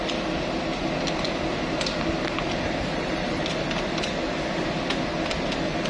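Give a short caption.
Scattered light clicks of calculator keys tapped with a pen tip on a Woodman desktop calculator, over a steady machinery hum aboard ship.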